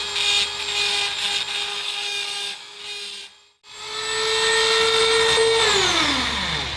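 Dremel rotary tool with a grinding bit running at a steady high whine while grinding a small channel into the metal control box housing, with a rough grinding rasp as the bit bites. It cuts out briefly about three seconds in, runs up again, then winds down with a falling pitch about five seconds in.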